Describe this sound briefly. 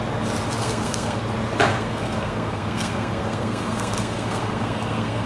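A steady low mechanical hum, with a few sharp knocks as a cardboard biscuit box is handled on a steel cold plate.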